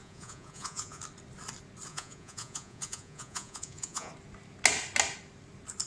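A small knife scraping and clicking inside a hollowed green bell pepper (capsicum) as the seeds and pith are cleaned out: many quick, light scrapes, with a louder pair of scrapes about five seconds in.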